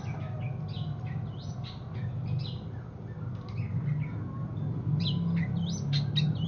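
Small birds chirping: many short, high, falling chirps repeated throughout, livelier in the second half, over a low steady hum that grows louder in the second half.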